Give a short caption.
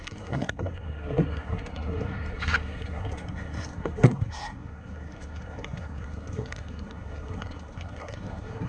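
Small fishing boat at sea.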